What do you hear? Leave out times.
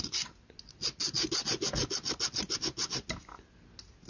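Small hand file rasping on a diecast zinc-alloy toy ladder mount, to open up clearance at the elbows.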